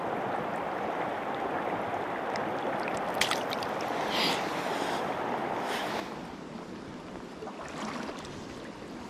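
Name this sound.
stream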